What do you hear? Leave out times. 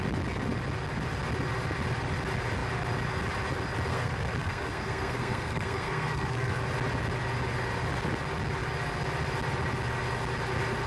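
Florida East Coast diesel freight locomotives running at speed with a steady low rumble, heard from a car pacing alongside.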